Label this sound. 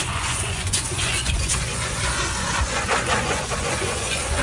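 garden hose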